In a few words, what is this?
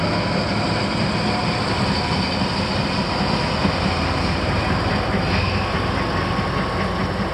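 steam train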